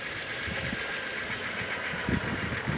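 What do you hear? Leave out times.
Wind buffeting the microphone.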